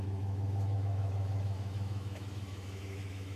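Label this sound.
truck engine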